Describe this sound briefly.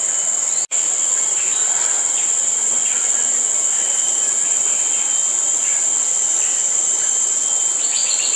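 Steady high-pitched drone of forest insects.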